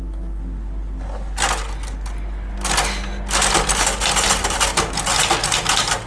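Manual typewriter being typed on: quick runs of key clacks starting a couple of seconds in, densest and loudest in the second half.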